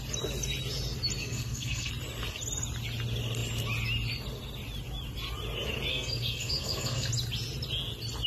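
Small songbirds chirping and calling in woodland, with a louder run of quick falling chirps near the end, over a low steady rumble; the sound stops abruptly just before the end.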